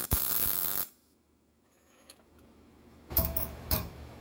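Welding arc hissing and crackling, cutting off about a second in. After a short quiet, a string of sharp metallic taps, irregularly spaced about half a second apart: a hammer striking a bent steel piece clamped in a vise.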